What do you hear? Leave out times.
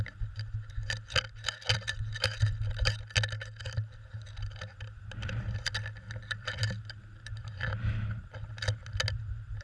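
Irregular rattling clicks and knocks from a cod jigger and its hook knocking against an underwater camera mounted on it as the line is jigged, over a steady low hum.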